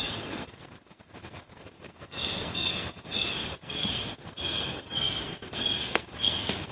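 A bird calling a series of about ten short, high, slightly falling notes, one near the start and then roughly two a second from about two and a half seconds in. A short rush of noise sits at the very start.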